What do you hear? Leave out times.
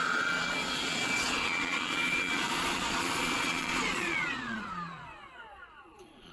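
John Lewis JL Cordless Stick 14.4 V vacuum cleaner running.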